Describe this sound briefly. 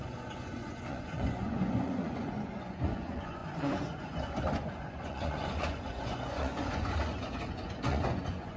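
CNG Peterbilt 520 garbage truck with a McNeilus ZR automated side loader running and working.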